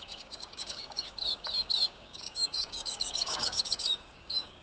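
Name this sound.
finch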